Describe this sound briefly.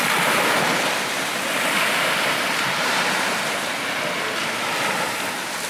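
Ocean surf: waves breaking and washing in.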